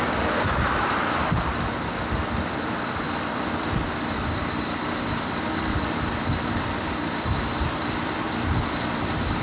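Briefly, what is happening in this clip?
Diesel-hauled freight trains passing.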